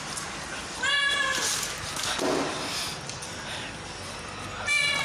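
Kitten meowing twice, once about a second in and again near the end. A single sharp knock about two seconds in.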